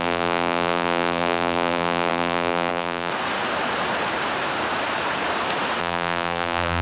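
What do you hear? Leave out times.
River Esk rushing steadily over rocks and small cascades.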